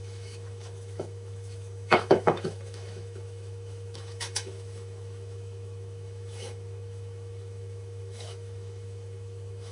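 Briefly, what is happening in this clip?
MDF pieces being handled, slid and set down on a wooden tabletop.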